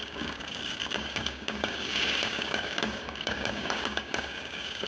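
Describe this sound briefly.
Many fireworks going off across a neighbourhood at once.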